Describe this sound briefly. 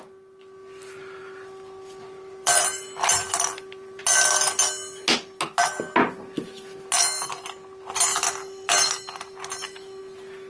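Cockatoo rummaging with its beak through toys in a stainless steel cup: toys clinking and knocking against the metal in irregular clusters of sharp clatters, with a couple of short pauses.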